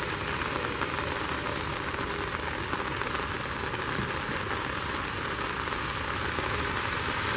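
Steady hiss of road traffic on a rain-wet road, with rain falling; a vehicle draws closer and grows louder near the end.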